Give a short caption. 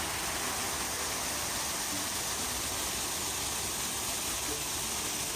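Small waterfall spilling over a rock ledge into a pool.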